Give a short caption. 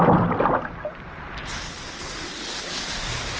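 A few knocks and rustles.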